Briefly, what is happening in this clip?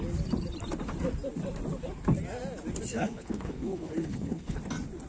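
Voices of several people talking and calling out at a moderate level, none of the words clear.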